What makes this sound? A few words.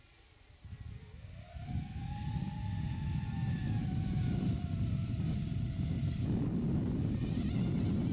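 wind, drone motors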